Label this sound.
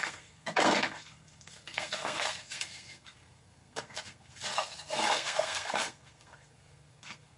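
packaging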